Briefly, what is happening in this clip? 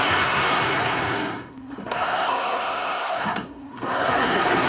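Lionel 2383 Santa Fe F-3 diesel model locomotive running, its electric motor humming steadily.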